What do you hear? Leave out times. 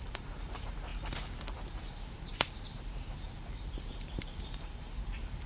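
Small wood campfire crackling, with scattered sharp pops and snaps over a low steady rumble.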